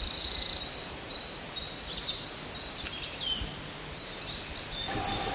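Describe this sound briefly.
Common toads calling in the mating season.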